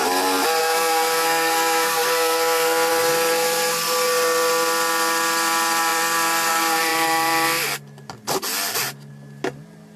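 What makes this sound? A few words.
jigsaw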